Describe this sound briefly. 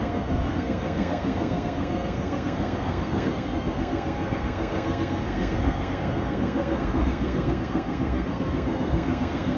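Running noise inside the passenger car of a JR East E233-0 series electric train: a steady rumble of wheels on rail with a faint steady hum, broken by a few thumps over rail joints.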